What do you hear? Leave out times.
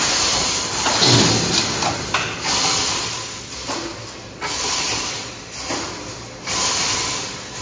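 Automatic welded wire mesh machine for chicken-cage panels running through its cycle.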